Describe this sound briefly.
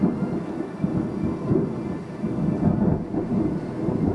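Thunder.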